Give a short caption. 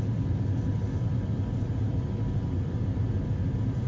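Airliner engines running at takeoff thrust, heard from inside the passenger cabin as a loud, steady drone with a deep rumble and a few held tones.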